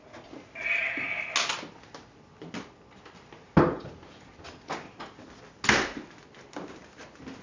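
A door creaking briefly, then three sharp bangs and knocks, the loudest about four and six seconds in.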